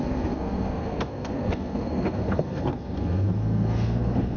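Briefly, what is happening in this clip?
Ford F-350's V10 engine heard from inside the cab while plowing snow.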